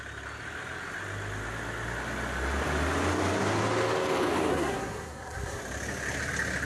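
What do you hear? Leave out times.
Mercedes G-Wagon's OM606 turbo-diesel engine pulling away.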